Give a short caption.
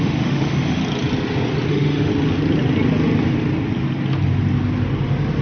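Road traffic, with motorcycles and cars passing.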